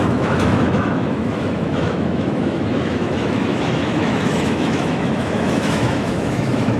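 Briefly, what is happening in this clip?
Intermodal freight train's container and trailer cars rolling past.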